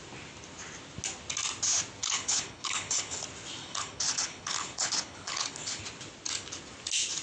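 Hand scissors snipping through folded paper: a run of short cuts, about two a second, starting after a second and a half, with the loudest snip near the end.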